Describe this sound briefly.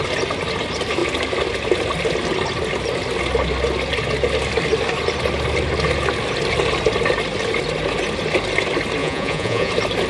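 Water pouring steadily from a stone spout into a stone fountain trough and splashing into the pool.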